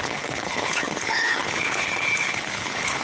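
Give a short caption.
Steady rain falling on wet muddy ground: a fine, even patter with many scattered sharper drip ticks.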